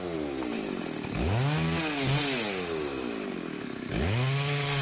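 Chainsaw engine revved twice, each time climbing quickly to high speed, holding about a second, then slowly winding back down toward idle.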